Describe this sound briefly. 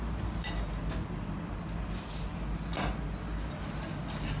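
Light clicks and clinks of cutlery and dishes over a low steady hum.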